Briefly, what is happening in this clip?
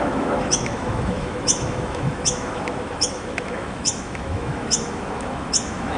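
Airbus A320 climbing out overhead, its jet engines a steady even roar.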